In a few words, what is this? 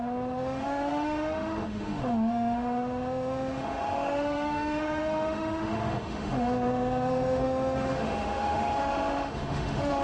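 car engine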